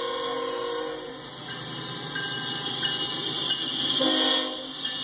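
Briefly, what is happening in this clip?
Diesel freight locomotive's air horn sounding as the train approaches a grade crossing, over the low rumble of the oncoming train.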